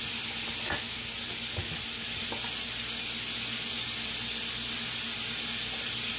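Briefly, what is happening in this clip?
Chopped carrots, bell pepper, celery and onion sizzling in olive oil in a stainless steel frying pan, with a steady hiss. A wooden spatula stirs the vegetables and knocks against the pan about a dozen times.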